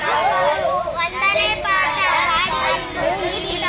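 Children's voices: several young children talking, at times over one another.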